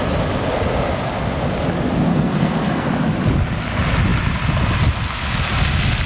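Ocean surf breaking and washing up the black stone beach, a loud, rushing wash heard close from the water's edge with a heavy low rumble. About halfway through the rumble eases and a brighter hiss of foam washing around comes to the fore.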